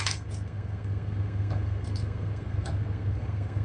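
Handling noise at an industrial sewing machine as fabric is worked under the presser foot: a quick burst of sharp clicks and rustling at the start, then a few light clicks, over a steady low hum.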